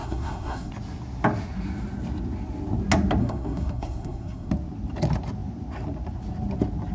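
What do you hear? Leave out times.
Scattered plastic clicks and knocks with handling rustle as hands try to twist a tight headlight bulb out of its socket in the back of the headlight housing.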